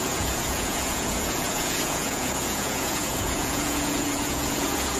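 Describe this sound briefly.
Steady rushing noise of floodwater in a flooded street, with a low rumble underneath.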